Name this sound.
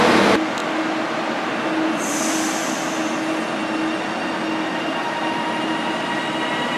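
electric train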